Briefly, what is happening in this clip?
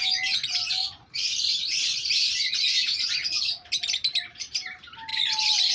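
Rosy-faced (peach-faced) lovebirds chattering in a cage: shrill, rapid chirping in long runs broken by short pauses.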